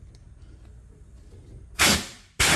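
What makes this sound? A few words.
spray paint can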